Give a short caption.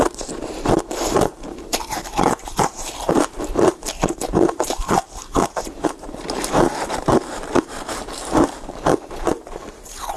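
Close-miked crunching and chewing of frozen blue sweet-ice chunks, a rapid, irregular run of sharp crunches with no let-up.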